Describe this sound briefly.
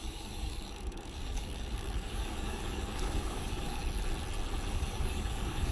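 Road bike descending at speed: wind rushes over the microphone with a deep buffeting rumble, over the hiss of the tyres on the tarmac. The noise eases briefly a couple of times.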